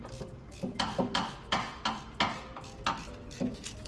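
Hand tools working on an engine: a run of sharp clicks and knocks, two or three a second, irregularly spaced.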